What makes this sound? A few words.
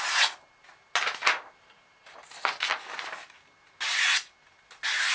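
knife cutting paper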